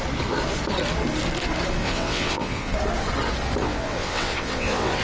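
Knife slicing sundae (Korean blood sausage) on a wooden cutting board: several irregular knocks of the blade striking the board, over steady low background noise.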